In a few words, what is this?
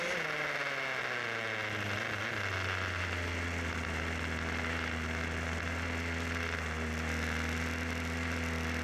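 RC car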